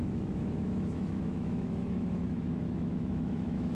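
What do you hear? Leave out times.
ATV engine running close to the microphone as the quad rides along a wet, muddy trail at a steady pace, its pitch rising and falling only slightly.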